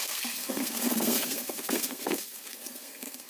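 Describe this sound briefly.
Water trickling and splashing from a bamboo basket of freshly netted small fish as they are handled and tipped out, with sharp wet slaps and clicks among them.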